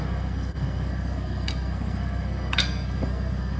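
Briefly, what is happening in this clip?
Sharp metallic clicks and taps, three or four of them, from a screwdriver worked against an army truck's drum brake, over a steady low mechanical hum.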